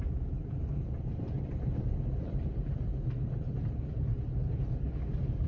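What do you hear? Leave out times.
Steady low rumble of a Suzuki car's engine and tyres on the road, heard from inside the cabin while it drives along.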